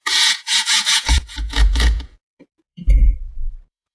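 A hand rubbing back and forth over a laptop's metal bottom cover: a quick run of scrubbing strokes with a dull thump about a second in, then one shorter rub near the end.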